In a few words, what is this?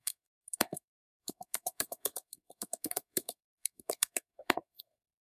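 computer keyboard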